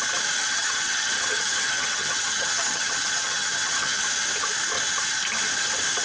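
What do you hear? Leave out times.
Kitchen faucet running steadily into a stainless steel sink, the stream splashing over hands and a pistol barrel held under it.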